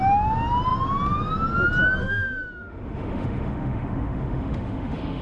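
Ambulance siren wailing: one slow sweep down in pitch and back up, cut off abruptly about two and a half seconds in. After that, steady road noise from a car driving.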